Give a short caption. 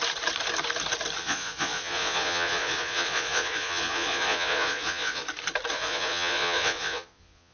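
Wire balloon whisk beating egg white and sugar in a stainless steel bowl.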